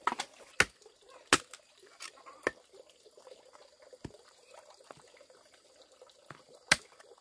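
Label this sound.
wood knocking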